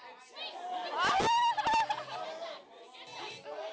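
Audience chatter in a large hall, with one voice close by rising loud and high about a second in before falling back to the general talk.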